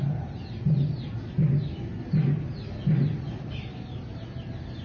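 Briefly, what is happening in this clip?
Birds calling in the background.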